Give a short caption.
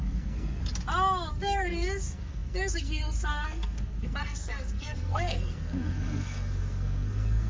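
Road and engine noise inside a moving vehicle's cabin: a steady low rumble.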